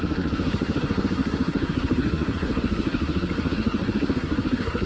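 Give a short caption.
A Mondial RX3i Evo's 250 cc single-cylinder engine idling steadily with the motorcycle standing still.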